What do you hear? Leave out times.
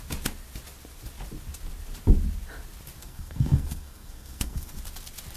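A cat playing on a rug: soft thumps of it landing and pouncing, with light rustling and scattered clicks.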